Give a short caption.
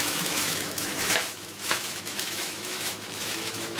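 Clear plastic wrapping being pulled off a glass aquarium and crumpled in the hand: a continuous, irregular crinkling rustle.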